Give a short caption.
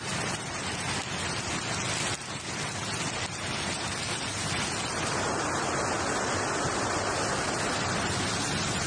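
A whole chicken roasting over a wood fire, its fat and juices sizzling in a dense, steady hiss with a few faint crackles.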